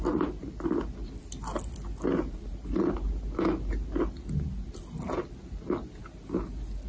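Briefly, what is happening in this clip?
A lump of white chalk being bitten and chewed close to the microphone.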